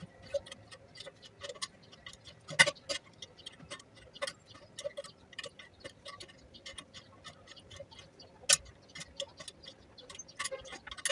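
Thin steel rebar being bent by hand on a steel pin bending jig, giving many small irregular metallic clicks and taps as the bar shifts against the pins, with two sharper clicks about a third of the way in and again near three-quarters of the way.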